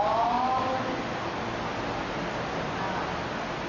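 Steady rushing room noise, with a brief voice in the first second whose pitch bends up and then eases down.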